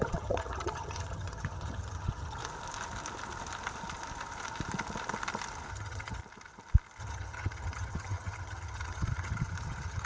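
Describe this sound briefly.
Muffled underwater sound picked up by a camera in its waterproof housing.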